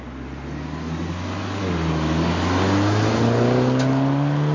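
2014 Volkswagen Scirocco R's turbocharged 2-litre four-cylinder engine accelerating hard past. Its note rises in pitch and grows louder, with a brief dip in pitch about one and a half seconds in before it climbs again.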